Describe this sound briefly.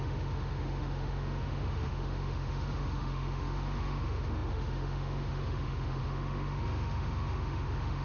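Riding lawn mower engine running steadily while the mower drives over a dirt trail, with a steady whine alongside it; the engine note shifts a few times.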